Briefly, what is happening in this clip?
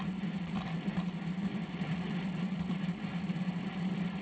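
Steady wind and road noise from a road bicycle riding at speed, picked up by a camera mounted on its handlebars, with a constant low hum under it.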